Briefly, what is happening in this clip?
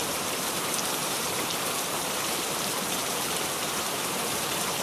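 Steady rain-like hiss, an even wash of noise with faint scattered ticks.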